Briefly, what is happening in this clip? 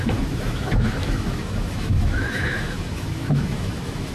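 Handling noise from a stuffed felt figure as a wooden dowel is worked through its stuffed arms.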